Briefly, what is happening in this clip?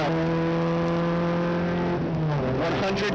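Volkswagen Mk2 Jetta hillclimb car's engine heard from inside the cabin, pulling hard with its pitch rising slowly.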